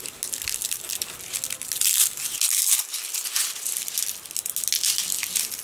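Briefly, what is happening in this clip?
Dry, papery garlic skins crackling and crinkling in bursts as a garlic bulb is broken into cloves and peeled by hand.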